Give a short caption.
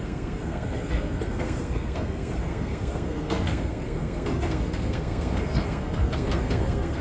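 R179 subway car running at speed in the tunnel: a steady low rumble of wheels on rail that grows a little louder.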